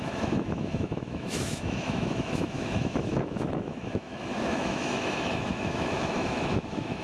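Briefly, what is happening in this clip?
Heavy tow truck's diesel engine running steadily at a constant speed.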